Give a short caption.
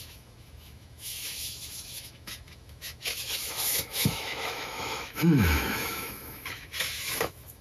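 Paper rustling and sliding as a 7-inch record and a folded lyric sheet are drawn out of a paper picture sleeve, with a few light taps.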